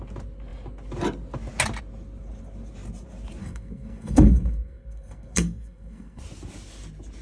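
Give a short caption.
Adjustable spanner and hands working on the copper pipe fittings under a combi boiler: scattered clicks, taps and knocks.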